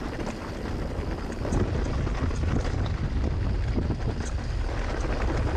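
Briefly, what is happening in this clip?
Mountain bike descending a dirt trail at speed: wind buffeting the microphone and tyres rumbling over the ground, with scattered clicks and rattles from the bike.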